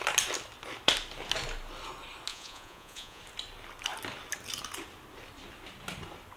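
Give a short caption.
Close rustling and crackling handling noise.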